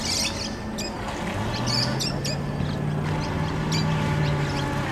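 Small birds chirping in short bursts several times, over a steady low hum that begins about one and a half seconds in.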